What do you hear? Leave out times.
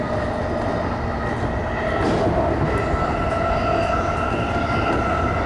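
JR Chuo Line electric commuter train heard from the cab, its motors whining and rising in pitch as it gathers speed, wheels clicking over rail joints.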